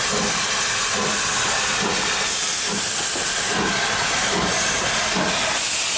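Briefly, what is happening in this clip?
USATC S160 class 2-8-0 steam locomotive working a train and drawing closer.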